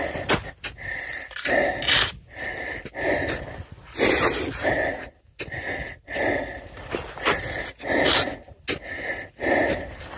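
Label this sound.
breathing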